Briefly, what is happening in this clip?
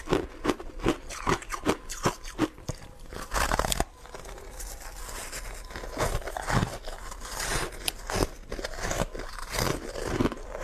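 Close-miked biting and chewing of powdery frozen ice: a dense, continuous run of soft, crisp crunches as mouthfuls are bitten off and chewed.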